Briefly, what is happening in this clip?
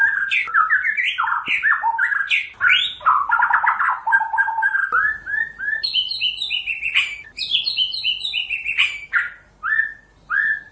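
White-rumped shama singing: a long run of varied, quick whistled phrases broken by short pauses.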